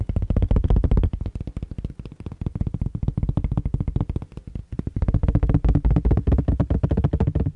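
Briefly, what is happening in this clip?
Rapid fingertip tapping on a tablet case's hard cover.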